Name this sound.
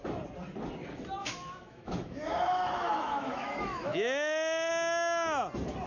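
yelling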